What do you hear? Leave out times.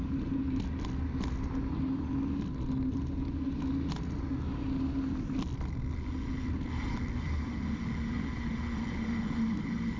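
Wind rushing over a handlebar-mounted camera's microphone, with tyre and road rumble, as a mountain bike is ridden along a sidewalk. A steady low hum runs under it, and scattered sharp clicks and knocks come from the bike.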